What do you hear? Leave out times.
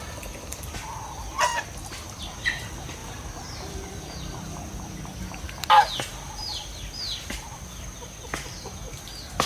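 Chickens with chicks, mostly many rapid, high, falling peeps.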